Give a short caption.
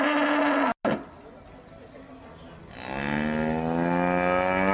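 Cows mooing: two long, loud moos. The first falls in pitch and breaks off suddenly.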